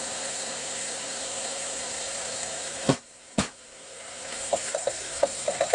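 Daewoo Nexia heater blower motor and fan wheel, fitted with new brushes, running on the bench with a steady whoosh of air. About two and a half seconds in, a click and it cuts out; a second click and it spins back up. Near the end a fast, irregular ticking joins it as the running motor is lifted and tilted.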